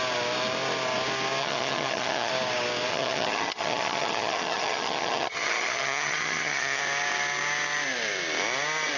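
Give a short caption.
Chainsaws carving wood, their engines running at high speed. The pitch dips and climbs back several times as the throttle is eased off and opened again.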